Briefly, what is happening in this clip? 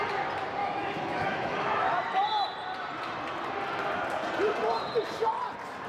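Basketball bouncing on a hardwood gym floor during play.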